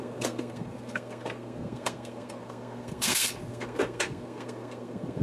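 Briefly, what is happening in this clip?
Pneumatic pop-rivet gun pulling rivets that fasten rubber seals to engine cylinder baffles.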